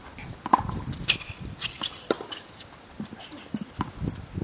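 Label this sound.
tennis racket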